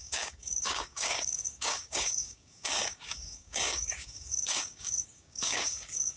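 Two short-handled hand hoes chopping into field soil in quick, irregular strokes, about two to three a second.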